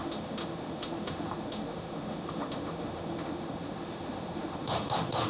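Four quick, sharp knocks of cookware about four and a half seconds in, louder than anything else. Before them come faint scattered ticks over a low steady hum.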